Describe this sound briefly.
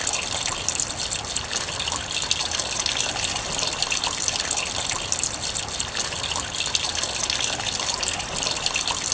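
Light rain falling into a shallow puddle: a steady, even hiss of many small drops splashing on the water, with no let-up.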